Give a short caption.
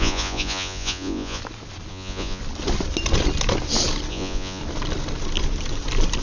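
Electric scooter ridden over a rough trail: irregular clattering and knocks from bumps, over a low wind rumble on the microphone.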